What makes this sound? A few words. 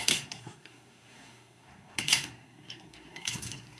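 ball track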